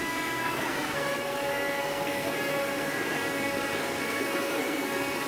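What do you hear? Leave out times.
HQ-90 single-screw plastic pelletizing line running.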